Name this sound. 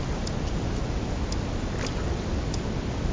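fish splash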